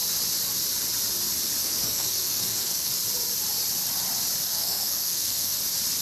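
Steady high-pitched hiss of a summer cicada chorus, unchanging throughout, with faint distant voices beneath it.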